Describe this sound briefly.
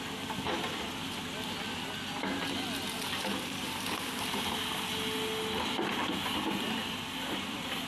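Crawler excavator working soil: its engine running under the crackle and clatter of the bucket pushing and scraping earth and stones.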